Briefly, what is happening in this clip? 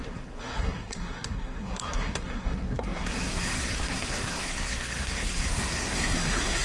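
Mountain bike rolling down a dirt singletrack, its tyres rumbling and the bike rattling and clicking over the ground. The rear hub's freewheel ratchet buzzes in three stretches of coasting.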